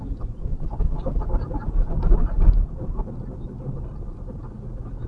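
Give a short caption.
Low rumble of road and engine noise inside a Toyota Vellfire's cabin as it moves slowly through city traffic.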